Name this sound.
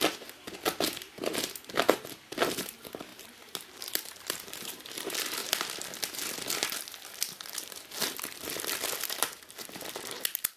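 plastic bag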